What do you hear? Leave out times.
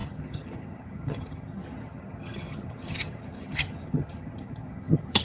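Scattered light clicks and taps with a few soft low thumps as a glass liqueur bottle is handled on a tabletop.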